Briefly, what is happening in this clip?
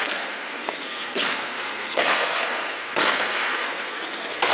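Aerial fireworks bursting overhead.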